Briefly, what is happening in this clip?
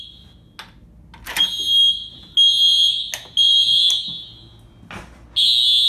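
Wall-mounted fire alarm horn sounding the temporal-three evacuation signal.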